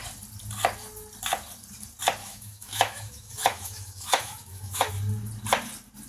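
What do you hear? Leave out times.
Kitchen knife chopping a cucumber on a wooden cutting board.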